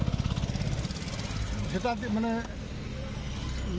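Car engine running, heard from inside the cabin as a low, steady hum with a fast, even pulsing through the first second and a half.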